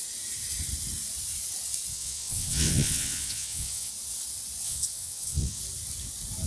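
Raw ground-beef patty sizzling on a hot charcoal grill grate: a steady hiss, with a low rumble about two and a half seconds in and a few light ticks.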